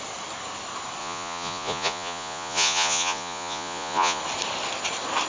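Light clicks and a brief clatter of model trains being handled and moved, with one sharper click about three and a half seconds in, over a steady low hiss.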